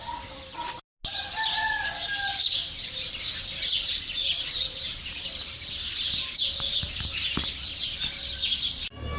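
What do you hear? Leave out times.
Birds chirping and calling outdoors.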